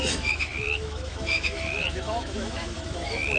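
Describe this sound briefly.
Recorded frog croaking played from a carnival float's sound system.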